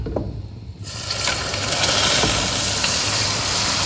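Cold milk and semolina poured into hot caramelised sugar syrup in a wok: a sudden loud sizzling hiss starts about a second in and holds steady as the syrup bubbles up.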